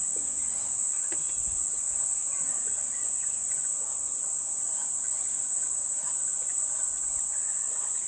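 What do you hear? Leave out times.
Steady, loud, high-pitched drone of insects calling continuously.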